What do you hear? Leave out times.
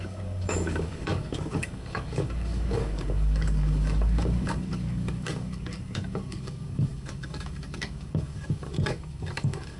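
Irregular clicks, taps and scrapes of hands and tools working on a studio monitor's parts during a teardown, over a low steady hum.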